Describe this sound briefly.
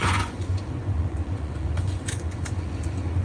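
Small scrap parts being handled and set down on a wooden workbench.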